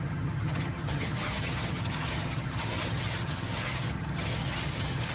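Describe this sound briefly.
Clear plastic packaging bag crinkling and rustling in irregular handfuls as a white desk lamp is lifted out of its cardboard box and slid out of the bag.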